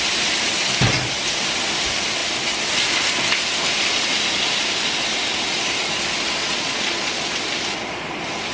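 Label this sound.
frying food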